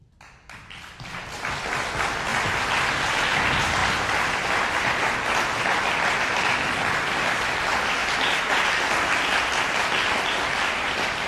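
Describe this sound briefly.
Audience applauding, welcoming the conductor.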